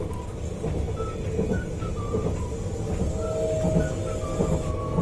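Steady rumble of a KLIA Express electric train running, heard from inside the carriage, with a steady hum and short faint tones above it.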